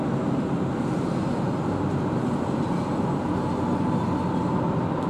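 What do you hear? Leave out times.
ChS7 electric locomotive moving slowly at low speed, with a loud steady running hum.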